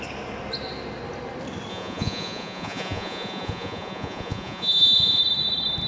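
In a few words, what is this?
referee whistle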